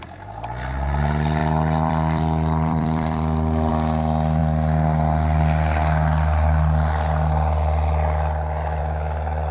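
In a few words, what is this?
aircraft engine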